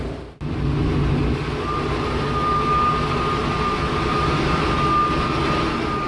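The four radial engines of a B-17 Flying Fortress droning steadily, heard from inside the fuselage. A steady high whine rides over the drone through the middle. The sound drops away briefly twice, just under half a second in and near the end.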